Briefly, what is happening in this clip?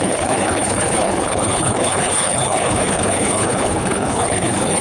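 AW139 twin-turbine helicopter taking off: rotor blades and turbines at lift-off power as it rises, passes low and climbs away overhead. The sound stays loud and steady throughout.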